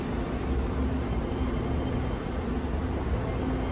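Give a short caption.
Line 1 electric subway train at the station platform, running with a steady low hum and a faint high whine.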